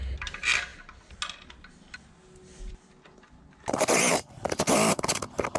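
A few light clicks and taps of metal parts being handled, then a cordless power driver running in three short bursts from about four seconds in, driving the bolts that fasten a gearbox adapter plate to an engine block.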